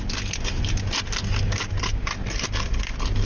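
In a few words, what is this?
plastic packaging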